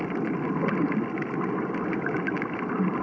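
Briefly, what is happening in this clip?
Underwater ambience on a coral reef picked up by a submerged camera: a steady, muffled rushing hiss with many small clicks and crackles scattered through it and a few soft low thumps.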